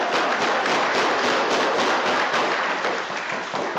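A large group singing together loudly over hand drums being beaten, the voices and drum strikes merging into one dense wash of sound.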